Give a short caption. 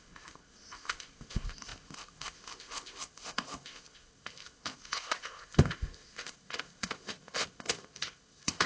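Scattered sharp clicks, taps and scrapes of hands handling the plastic case and parts of an opened vintage National Panasonic transistor radio.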